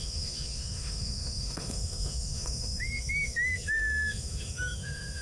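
A steady high chorus of crickets or similar insects over a low wind rumble on the microphone. From about two and a half seconds in, a bird whistles a run of short notes that step down in pitch.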